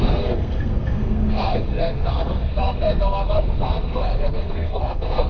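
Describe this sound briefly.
Cab running noise of a Volvo B9R coach on the highway: a steady low engine and road rumble. Voices speak at intervals over it.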